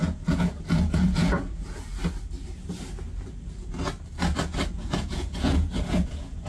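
Cardboard and packaging rubbing and scraping in irregular short strokes as hands work inside a large cardboard shipping box, loudest in a quick cluster between a half and one and a half seconds in.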